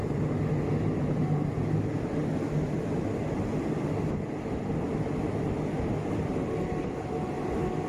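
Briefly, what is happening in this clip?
Passenger train under way, heard from a carriage window.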